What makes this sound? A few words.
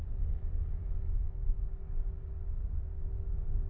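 propeller aircraft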